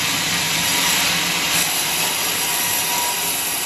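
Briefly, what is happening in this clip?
Bandsaw sawmill running, its steel band blade ripping lengthwise through a log in a steady, continuous cut.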